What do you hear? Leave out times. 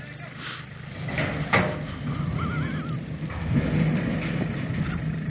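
Compact tractor's engine running steadily.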